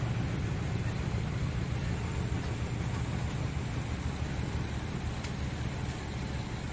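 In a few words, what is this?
sawmill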